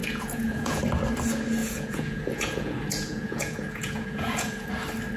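Close-up mouth sounds of someone slurping and chewing cup noodles, with a few soft clicks and a louder knock near the end.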